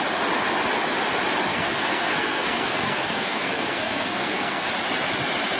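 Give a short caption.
Ocean surf rushing steadily, a continuous wash with no separate wave breaks standing out.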